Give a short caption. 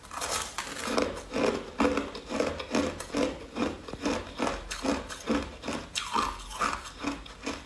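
Close-up biting and crunching of packed freezer frost, crisp irregular crunches as chunks are bitten off the block.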